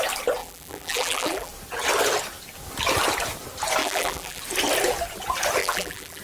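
Footsteps splashing through shallow water on a cave floor, about eight steps, a little under one a second.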